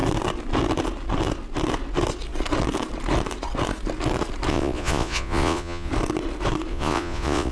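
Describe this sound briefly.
Frozen ice being bitten and chewed close to a clip-on microphone.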